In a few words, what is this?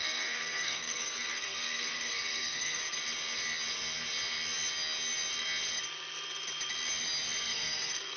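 angle grinder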